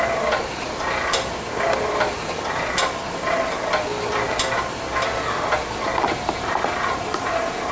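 Wind-up baby swing's clockwork mechanism ticking steadily as the swing rocks. A few sharper, louder clicks come about six seconds in.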